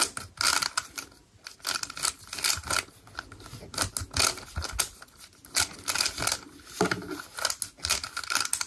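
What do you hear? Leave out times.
Plastic layers of a stickerless 3x3 speed cube clicking as they are turned in quick runs of moves while the cube is being solved.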